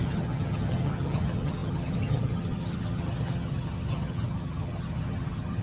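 Steady low drone of a vehicle running, heard from on board, with a light rush of noise over it.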